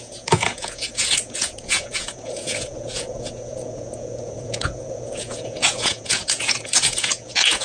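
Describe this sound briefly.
Glossy slime being stretched, squeezed out of a plastic cup and pressed by hand: sticky clicks, pops and crackles.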